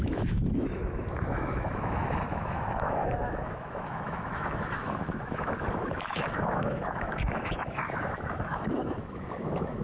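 Choppy sea water lapping and splashing around a camera held at the water's surface, with irregular sloshes and gusts of wind on the microphone.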